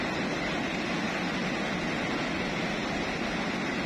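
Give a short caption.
Steady wash of surf breaking on the beach, an even hiss of sea noise with no single waves standing out.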